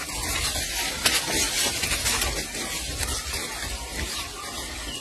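Crackling and rustling of pea pods and dry leaf litter as macaques pick through a pile of pods, with many small clicks and snaps.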